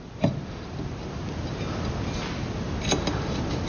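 Sharp metallic clicks as a new brake disc is seated on the wheel studs of a hub and a screwdriver is set into its retaining screw: one click about half a second in and a few more near the end, over a steady hiss.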